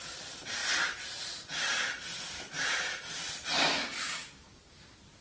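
A weightlifter breathing hard, about one forceful breath a second, while setting up over the bar between reps of a heavy deadlift set. The breaths stop about four seconds in.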